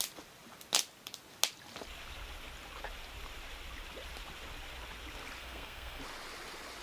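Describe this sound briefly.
Wood campfire crackling.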